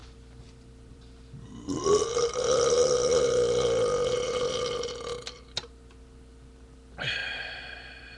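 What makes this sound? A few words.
burp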